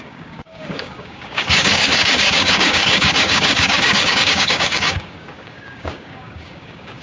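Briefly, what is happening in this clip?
A round sanding disc held flat in the hand and rubbed fast over a painted wooden tabletop.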